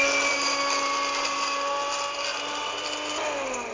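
Electric blender's small dry-grinding jar running at full speed, grinding whole spices to powder: a steady motor whine over the gritty hiss of the spice in the jar. About three and a half seconds in it is switched off and the whine falls in pitch as the motor spins down.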